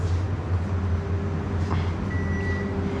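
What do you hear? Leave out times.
Steady low hum of kitchen machinery, with a few light clicks and knocks of steel pans and utensils being handled at a stainless steel prep counter.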